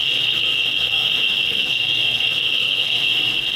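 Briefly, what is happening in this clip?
Jeep 4.0L inline-six engine running, heard through a Steelman Chassis Ear probe clamped on the A/C compressor bracket.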